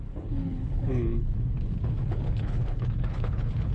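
Inside a car's cabin while driving on a wet road: a steady low rumble of engine and tyres, with rain pattering on the roof and windscreen as fine, fast ticks.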